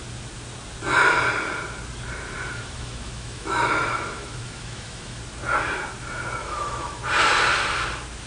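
Four forceful breaths from a man straining through flexing poses, about two seconds apart, over a steady low hum.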